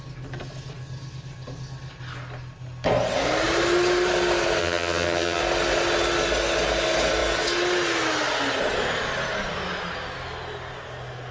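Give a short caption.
Tormach PCNC 1100 CNC mill.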